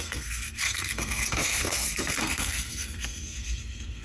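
Old paper packaging and booklets being handled, with light rustling and small scattered ticks and taps, one sharper tap right at the start.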